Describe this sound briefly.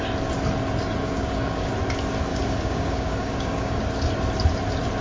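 Breaded tilapia fillets sizzling and crackling in hot oil in a skillet, a steady hiss with a few louder ticks.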